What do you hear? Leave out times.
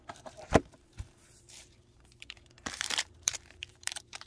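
Hands tearing and crinkling the plastic wrap and packaging of a trading-card box, with scattered clicks and rustles of cardboard, sleeves and cards.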